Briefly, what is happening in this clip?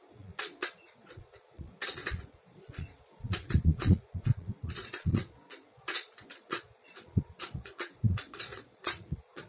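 Irregular metallic clinks and knocks of balance-bike parts being handled while a wheel is fitted by hand at its hub, some in quick runs.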